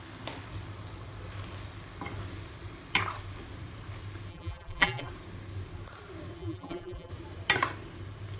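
Stainless-steel spatula stirring and turning cooked biryani rice in a nonstick kadai, with a soft scraping through the rice and about five sharp clanks of metal against the pan, the loudest near the middle and near the end.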